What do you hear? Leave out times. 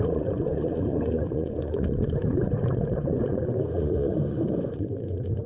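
Muffled underwater rumble and gurgling of water moving around a camera held underwater, continuous and uneven, with almost nothing in the higher sounds.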